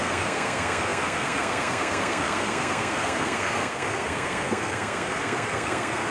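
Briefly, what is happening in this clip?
Mountain stream rushing over granite boulders and small cascades, a steady watery rush.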